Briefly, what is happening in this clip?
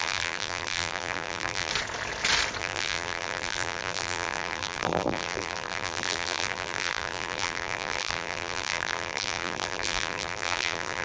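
Kohlrabi cubes in coconut milk simmering in a pan, a steady bubbling hiss.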